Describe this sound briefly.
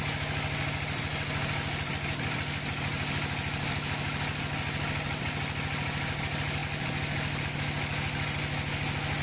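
Sawmill band saw running and ripping lengthwise through a large log: a loud, steady machine hum with a hiss of the blade cutting the wood.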